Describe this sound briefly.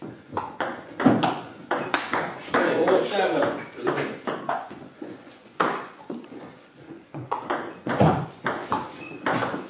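Table tennis ball clicking off the bats and a Cornilleau 740 table in rallies, many separate sharp knocks, with voices talking at times.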